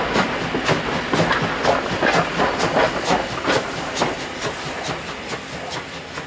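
The 1943 Henschel-built Class 52 steam locomotive 52 8053 running past with its train, with a regular beat about twice a second. It fades steadily as the train draws away over the last few seconds.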